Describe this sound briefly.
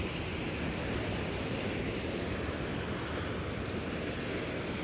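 Sea surf washing up and breaking on a sand beach.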